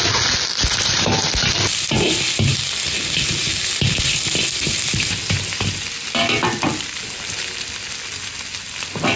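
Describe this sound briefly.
Pork ribs sizzling in hot oil and caramelised sugar in a pan, stirred with a spatula that knocks against the pan again and again.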